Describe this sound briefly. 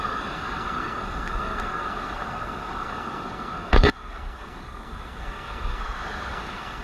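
Sea water washing and lapping over shoreline rocks in a steady wash.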